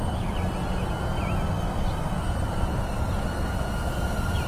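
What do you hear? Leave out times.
DJI Avata FPV drone's propellers whining with a steady, slightly wavering pitch over wind rumble on the microphone.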